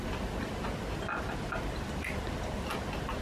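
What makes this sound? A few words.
cutlery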